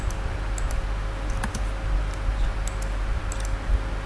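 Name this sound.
computer clicks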